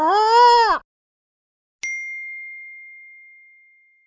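The last part of a rooster's crow: one pitched call that rises and then falls, lasting about a second. About two seconds in comes a single bright ding that rings out and fades away.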